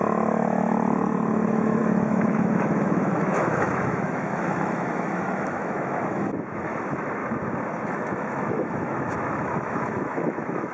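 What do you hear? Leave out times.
Traffic and wind noise heard while cycling.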